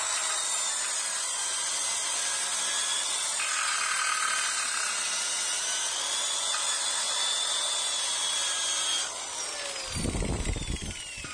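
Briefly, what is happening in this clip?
Electric hand drill spinning a red abrasive wheel against the rusty inner face of a motorcycle spoke rim, grinding off rust.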